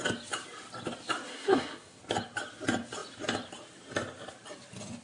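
Large metal tailor's scissors cutting through folded layers of kurti cloth along the shoulder line: a run of short crisp snips, about two a second, the blades clicking as they close.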